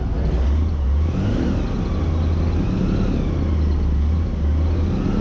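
Airboat engine and propeller running steadily and loudly, with the pitch rising and falling slightly as the throttle changes. A low rumble under it comes and goes.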